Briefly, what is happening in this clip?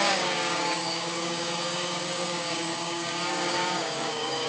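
DJI Phantom quadcopter's four propellers buzzing as it hovers and manoeuvres overhead, the pitch wavering up and down as the motors speed up and slow down, louder in stretches as it comes closer.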